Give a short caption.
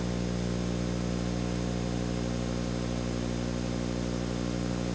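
Steady hum with many overtones, unchanging throughout, over a faint hiss.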